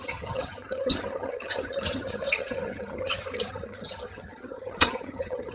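Wet eating sounds: fingers squishing and mixing white rice with chicken curry and dal, and mouth smacks while chewing. Many short, sharp wet clicks come at irregular intervals, over a faint steady hum.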